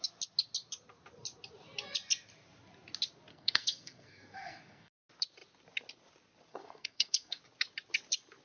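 Irregular sharp clicks and crackles, several a second, with a brief break about four and a half seconds in.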